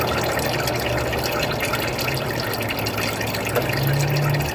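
Used engine oil draining from a VW Golf 3's sump through the open drain-plug hole, a steady trickle pouring into a canister below.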